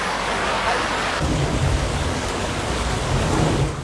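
Floodwater rushing through a street in heavy rain, a steady noise; about one and a half seconds in it changes to a deeper, rumbling rush.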